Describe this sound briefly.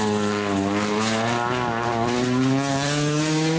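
Peugeot 206 rally car at full stage pace, its engine revving hard, the pitch repeatedly dropping and climbing again as it brakes, shifts and accelerates.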